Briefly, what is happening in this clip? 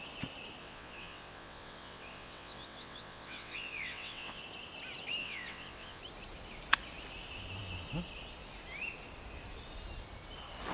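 Songbirds singing: a steady chorus of chirps, quick trills and sweeping calls.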